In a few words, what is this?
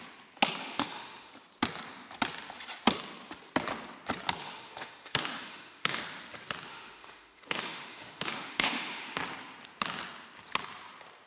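basketball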